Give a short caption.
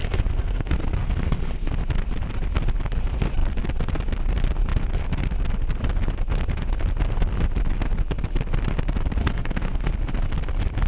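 Steady wind buffeting the microphone of a camera on a moving motorcycle: a constant low rumble of wind and road noise, with no distinct engine note standing out.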